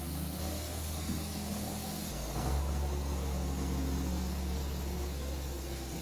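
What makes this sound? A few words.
engine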